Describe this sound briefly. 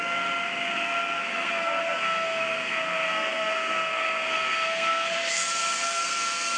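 Wolf 12-VR 12-inch ceiling blaster with vacuum blast recovery running against a concrete ceiling: a steady loud hiss of blasting and suction with a whine in it that sags slightly in pitch now and then.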